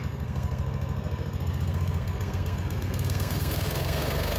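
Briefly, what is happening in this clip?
Doodle Bug DB30 minibike's small single-cylinder engine running steadily at idle with an even putter, just after catching on a pull start.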